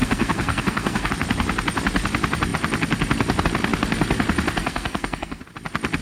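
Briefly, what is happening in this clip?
Helicopter rotor chop.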